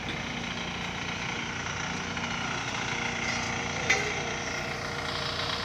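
Steady hum of a running engine, with a single sharp knock about four seconds in.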